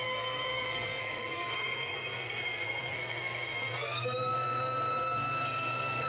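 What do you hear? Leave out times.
Singer Heavy Duty 4432 sewing machine motor running to wind a bobbin, a steady whine.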